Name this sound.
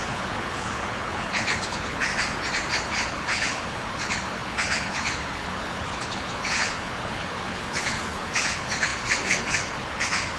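bird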